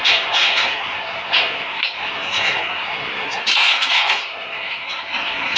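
Carrom striker flicked across a wooden carrom board, giving a quick clatter of sharp clicks as it strikes the carrom men about three and a half seconds in. Another cluster of clicks comes about two seconds later, with single lighter clicks between.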